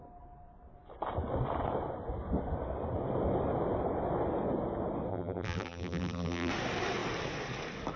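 A person plunging into a swimming pool with a big splash about half a second in, followed by water splashing and churning for several seconds.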